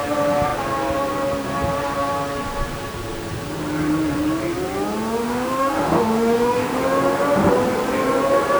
Gold Cup 2020 ... Sidecars practice ... dpa bag MixPre3 ...